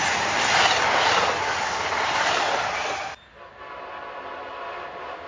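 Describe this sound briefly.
Amtrak passenger train rushing past on the Northeast Corridor.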